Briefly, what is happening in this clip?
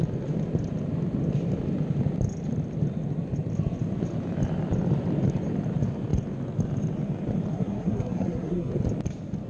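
Gauge O model locomotive running along its track, heard through a camera mounted on its bufferbeam: a steady rumble of wheels and motor, with occasional sharp clicks.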